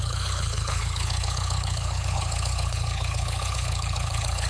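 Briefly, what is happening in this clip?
Ford farm tractor's 5,500 cc engine running steadily under load while ploughing out sugarcane stubble, a continuous low drone.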